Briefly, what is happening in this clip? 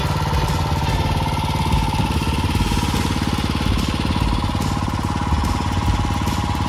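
Small petrol engine of a two-wheel walk-behind tractor running steadily as it pulls a trailer.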